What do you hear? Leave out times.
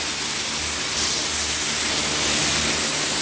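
HVLP paint spray gun hissing as it sprays clear coat mixed with metal flake, in long passes.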